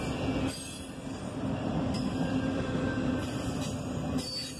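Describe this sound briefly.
Intermodal well cars loaded with double-stacked containers rolling past, a steady noise of steel wheels on the rails.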